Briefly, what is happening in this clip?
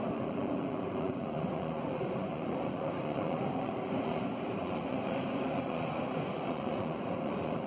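Scania K230UB city bus underway, heard from inside the passenger cabin: its Scania DC9 diesel running with the radiator fan howling over steady road noise. The howl holds a few tones that drift slightly up and down in pitch.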